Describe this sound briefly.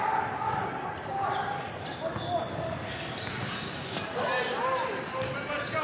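Indoor basketball game on a hardwood court: sneakers squeak in short bursts, a ball bounces, and players and onlookers call out, all echoing in the gym.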